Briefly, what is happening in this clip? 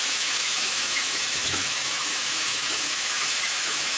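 Shiitake and enoki mushrooms sizzling steadily in oil in a nonstick frying pan, with a few brief knocks as the pieces are turned and added.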